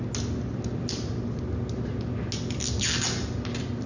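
Plastic wrapping on a toy surprise ball crinkling and rustling as it is peeled off by hand: a couple of sharp clicks in the first second or so, then a longer crinkle about three seconds in.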